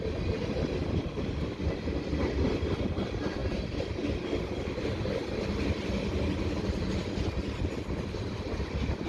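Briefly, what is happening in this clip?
CN freight train's cars rolling steadily past: a continuous low rumble with the clickety-clack of wheels over rail joints.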